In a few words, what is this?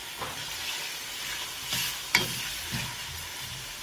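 frying food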